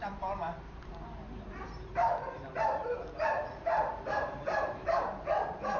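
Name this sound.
dog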